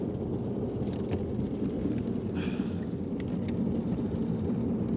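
Jet boat running under way: a loud, steady low rumble of the engine and jet drive with a rushing noise over it, and a few faint clicks.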